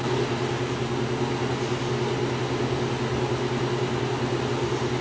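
A steady low hum with an even hiss over it, unchanging throughout, with no distinct events.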